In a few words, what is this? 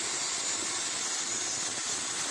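circular saw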